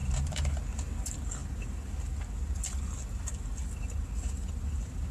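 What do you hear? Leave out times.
Eating a salad with a fork from a clear plastic takeout container: scattered small clicks and crackles of fork and container, over a low steady hum inside a car.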